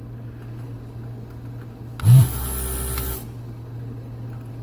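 Pace vacuum desoldering iron's pump switching on about two seconds in and sucking air and molten solder through the hollow tip for about a second. It starts with a loud knock and carries a high hiss with a low drone, over a steady low hum from the solder station.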